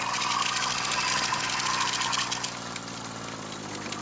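An engine running steadily, starting and cutting off suddenly.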